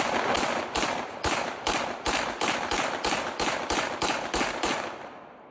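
A handgun fired rapidly, about fifteen shots at two to three a second, each crack echoing. The string stops about four and a half seconds in and the echo fades.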